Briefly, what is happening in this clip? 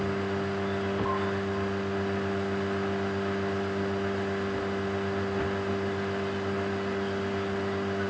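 Steady electrical mains hum made of several layered steady tones.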